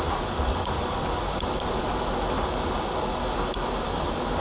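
Interior of an old high-floor tram rolling slowly along street track: a steady running hum, with scattered sharp clicks.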